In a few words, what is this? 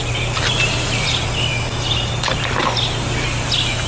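garden hose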